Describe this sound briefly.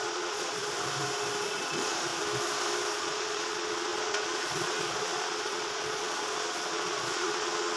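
Steady machine whirring with a constant hum.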